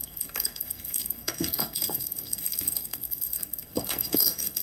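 Costume-jewelry chains and beads clinking and jingling as a tangled pile is picked through. Scattered light clicks, with a louder clatter about four seconds in as a chain necklace is pulled free.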